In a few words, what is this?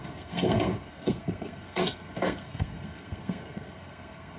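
clicks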